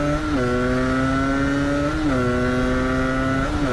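Yamaha DT125X two-stroke 125 cc single-cylinder engine pulling under way, its note climbing steadily and dipping sharply three times as it shifts up through the gears.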